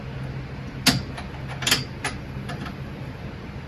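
Four-flute end mill turned by hand in a roll-bar bolt hole, scoring a ring into the car's sheet-metal floor pan: a handful of irregular sharp clicks and scrapes, over a steady low hum.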